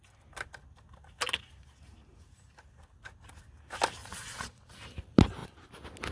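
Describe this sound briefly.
Handling noise: after a nearly silent start, intermittent scraping, rustling and a few sharp clicks as an air line is worked into the brass quick-connect fitting on the engine's solenoid valve.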